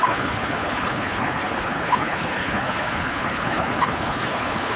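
Steady street traffic noise at a city junction, with a short beep from the pedestrian crossing signal about every two seconds, three times.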